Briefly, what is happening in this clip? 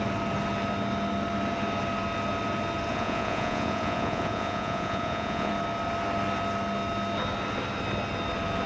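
UH-1Y Venom helicopter heard from inside its cabin: the twin turboshaft engines and rotor running, a steady high turbine whine over a low drone.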